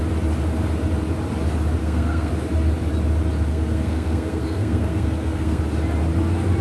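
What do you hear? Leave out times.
A steady low mechanical drone with a constant pitched hum above it, running evenly without change.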